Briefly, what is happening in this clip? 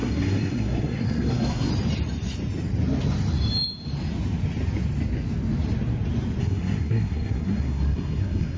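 Norfolk Southern freight train's cars rolling past: a steady heavy rumble of steel wheels on rail, with thin high wheel squeals now and then.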